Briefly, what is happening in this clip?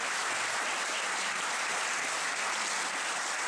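Audience applauding, a long, steady round of clapping.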